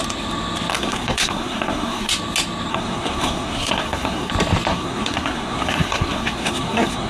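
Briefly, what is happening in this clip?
Hands working a self-adhesive vinyl strip on a metal radio chassis plate: crinkling and irregular sharp clicks as the strip is peeled back and pressed down.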